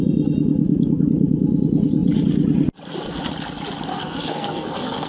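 A small engine running with a steady low, rapidly pulsing rumble that cuts off abruptly about three seconds in, giving way to a quieter, even outdoor hiss.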